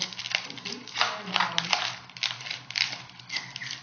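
Metal spoon clinking and scraping against a stainless steel dog bowl while soft canned dog food is stirred into dry kibble: a quick, irregular run of light clicks.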